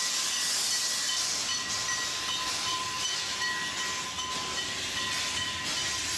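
A narrow-gauge steam locomotive venting steam at close range: a loud, steady hiss with a faint high whine running through it.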